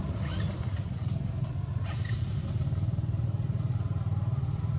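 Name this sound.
engine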